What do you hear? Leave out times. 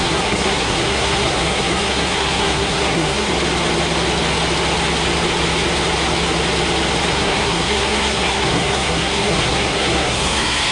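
Large log band saw running and cutting lengthwise through a thick mahogany log.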